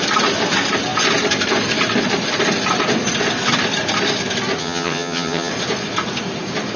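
Coinstar coin-counting kiosk running, with a steady clatter of coins rattling and clicking through the sorter as they are counted.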